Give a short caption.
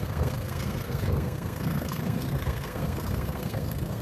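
English Electric Class 20 diesel locomotive engine running steadily with the train under way, a low drone heard through an open carriage window. It is mixed with wheel-on-rail noise and wind rush, and has a thin high whistle above.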